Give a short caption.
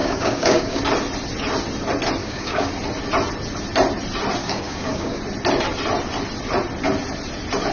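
Metal ladle knocking and scraping against a pan while food is stirred on a gas burner, in irregular clicks over a steady hiss.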